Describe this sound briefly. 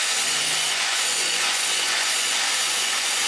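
Electric angle grinder running with an abrasive disc, grinding on a steel motorcycle clutch basket.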